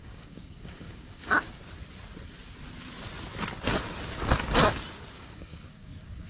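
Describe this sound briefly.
Rice stalks rustling and being pushed aside.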